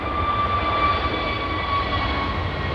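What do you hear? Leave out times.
Airbus A321 jet engines at takeoff power: a high turbofan whine that drifts slowly lower, over a constant low rumble.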